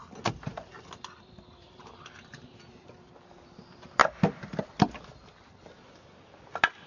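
Hatchet splitting small firewood on a wooden chopping block: about half a dozen sharp, separate chops, the loudest a cluster around the middle and one near the end.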